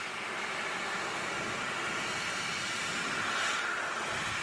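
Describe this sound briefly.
Hand-held pet dryer (dog blower) running, a steady loud rush of air blown through a wet golden retriever's coat.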